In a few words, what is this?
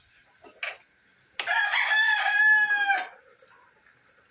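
rooster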